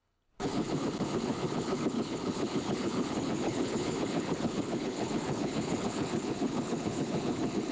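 UH-1 Huey helicopter running on the ground, its turbine and rotor making a steady loud noise with a fast, even flutter, heard at the open cabin. It starts abruptly about half a second in, after a brief silence.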